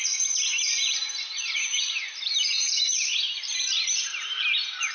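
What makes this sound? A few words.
birds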